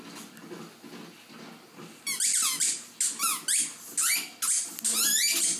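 Squeaky dog toy squeaking in a quick, irregular string of high squeals as a dog chews it, starting about two seconds in; each squeak falls in pitch.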